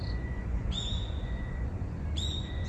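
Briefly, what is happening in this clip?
Small birds chirping and calling over and over, many short quick notes, over a steady low background rumble.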